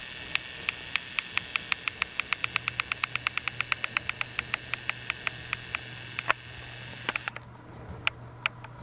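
Battery-powered Trackmaster toy engine's motor whirring with a rapid rhythmic clicking, about four clicks a second and quickening. The whir cuts off suddenly about seven and a half seconds in, leaving a few single clicks and a low hum.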